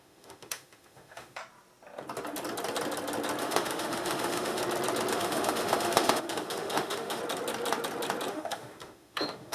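Janome sewing machine stitching a straight seam through layered fabric. It starts about two seconds in, runs steadily at speed with a fast, even needle rhythm, and stops near the end.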